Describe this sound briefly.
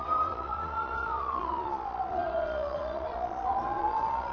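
A wailing siren.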